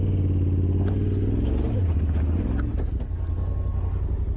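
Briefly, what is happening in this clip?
Yamaha Ténéré 700's 689 cc parallel-twin engine pulling up a steep, rocky climb.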